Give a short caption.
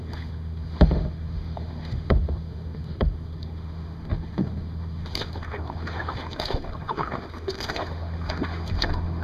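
Kayak paddling: the paddle blade dipping and splashing in irregular strokes.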